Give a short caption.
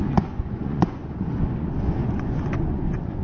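Aerial fireworks shells bursting: about a dozen sharp bangs and cracks at irregular intervals, over a steady low rumble.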